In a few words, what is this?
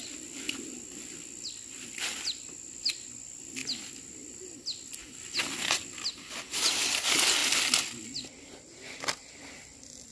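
insects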